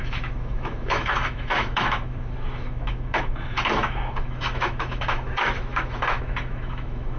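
Scattered knocks and clicks of household things being handled and moved off in the room, a dozen or so at uneven intervals with a louder one about five seconds in, over a low steady hum.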